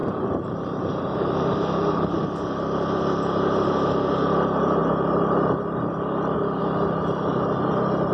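Scooter engine running steadily while riding at a constant speed, with wind and tyre noise. The sound drops out for a moment right at the start.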